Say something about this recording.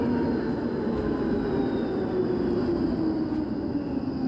Sound effects > Vehicles
A tram is passing by and slowing down speed. Recorded in Tampere with a Samsung phone.